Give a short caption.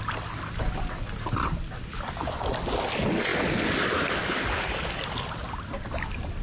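Dogs bounding and splashing through shallow water.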